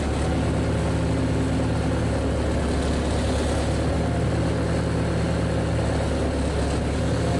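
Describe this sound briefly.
Crawler excavator's diesel engine running steadily at working speed.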